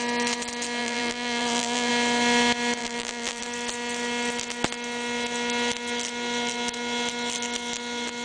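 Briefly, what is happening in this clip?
Robotic gas-shielded wire arc welding.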